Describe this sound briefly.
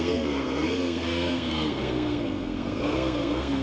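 Small single-cylinder sport motorcycle engine idling with its throttle blipped several times, the pitch rising and falling back with each rev.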